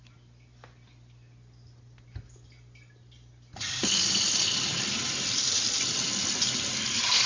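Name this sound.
water tap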